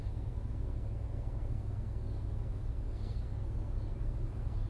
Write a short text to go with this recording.
nachmittags im garten, das rauschen der lüftungsanlage des angrenzenden restaurants und die klingel der küche, die eine fertiggestellte mahlzeit markiert, fieldrecordings international: social ambiences, topographic fieldrecordings